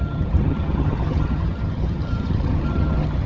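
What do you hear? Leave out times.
Semi truck's diesel engine running with a steady low rumble.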